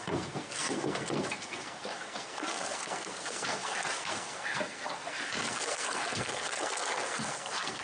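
Water splashing and slapping at the side of an all-metal boat, with irregular knocks and clatter as a landing net is dipped and swept through the water.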